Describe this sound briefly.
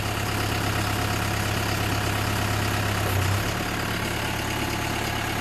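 Branson compact tractor's diesel engine idling steadily while the loader hydraulics open the 4-in-1 bucket's clamshell jaw.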